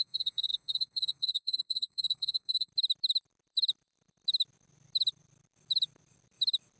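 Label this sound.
cricket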